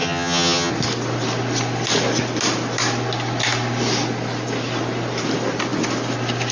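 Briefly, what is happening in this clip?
Small sharp clicks and taps of a screwdriver and fingers on the plastic and metal of an opened laptop as its cooling fan is worked loose and lifted out.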